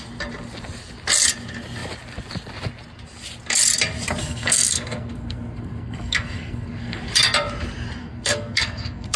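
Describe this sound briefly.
Hand ratchet with a 14 mm deep-well socket clicking in repeated short bursts of rapid clicks, snugging up the nuts on an exhaust manifold catalytic converter.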